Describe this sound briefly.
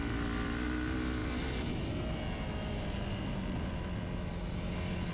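Hero Xpulse 200's single-cylinder four-stroke engine running under load as the motorcycle rides a dirt trail.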